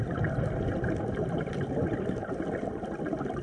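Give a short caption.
Underwater sound of the sea.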